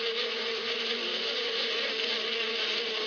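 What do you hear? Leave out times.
Many honeybees flying in a dense cloud around their hive, making a steady, unbroken buzzing hum.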